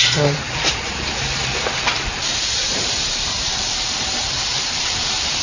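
A sharp clatter near the start, then the contents of a sack poured into the steel barrel of a hydraulic oil press, a steady rushing hiss that starts suddenly about two and a half seconds in, over a low hum.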